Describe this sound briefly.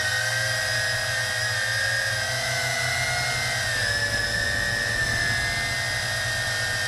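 JJRC Tarantula quadcopter's motors and propellers, heard from the camera mounted on the drone.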